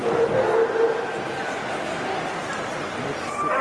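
A dog giving one short call, about a second long near the start, over the steady chatter of a crowd.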